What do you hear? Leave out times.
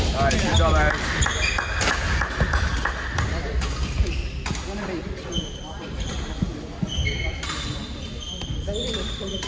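Badminton shoes squeaking in many short chirps on a wooden court floor, mixed with sharp racket-on-shuttlecock hits and footfalls echoing in a large hall, with background voices.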